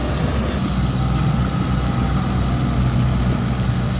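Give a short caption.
Komatsu D31P crawler bulldozer's diesel engine running loud and steady under load.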